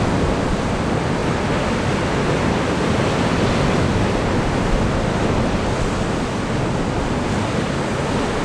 公舘村, Lüdao Township - On the coast
On the coast, Wave
Zoom H6 XY +Rode NT4
Lüdao Township, Taitung County, Taiwan, 30 October 2014